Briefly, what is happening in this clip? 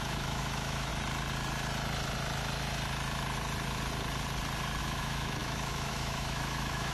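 Texas Alligator 9DPE power weeder's engine running steadily under load while its rotary tines churn through the wet paddy mud.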